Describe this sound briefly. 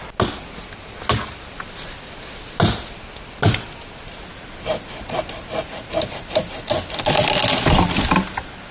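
Wood being struck.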